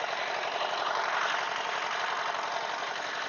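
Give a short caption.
Portable concrete mixer running: its small single-cylinder diesel engine runs steadily.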